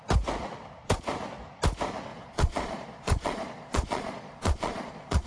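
Eight gunshots from one firearm, fired at a steady pace of about one every 0.7 seconds, each trailing off in an echo.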